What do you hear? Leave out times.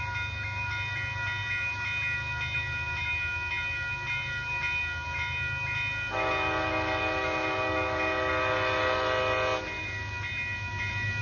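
A Metro-North train's diesel locomotive runs with a steady low rumble and a steady whine.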